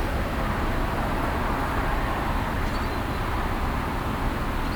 Another recording in the same area. The sound of loose slate stones inside the vineyard. In the background the traffic from the nearby main street and the voice of a child playing with the stones.
soundmap d - topographic field recordings and social ambiences